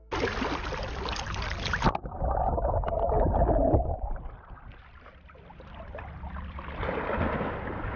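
River water splashing loudly around the microphone, then a muffled, gurgling stretch with the microphone under the surface, then an Australian Shepherd swimming and splashing through the river after a toy.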